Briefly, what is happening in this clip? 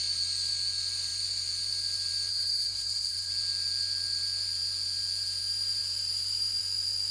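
Solid carbide end mill (Kennametal HARVI I TE, 3/4 inch) cutting A36 steel in a CNC machine: a steady high-pitched whine with a low hum underneath, holding even throughout.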